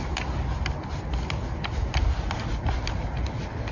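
Light ticks of a T-handle hex key and the throttle handle's clamp, about one every half second, as the clamp screw is turned to fix the throttle handle onto the brush cutter's handlebar.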